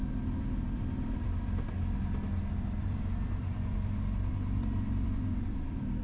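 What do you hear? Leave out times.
Steady low drone of the Scania Fencer F1 bus's engine heard inside the passenger saloon, its note shifting in pitch a few times.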